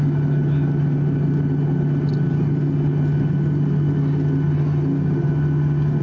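Cabin noise of a Boeing 737-800 with its CFM56-7B engines running, heard inside the cabin as the jet moves on the runway before takeoff: a steady low drone with a rumble beneath it.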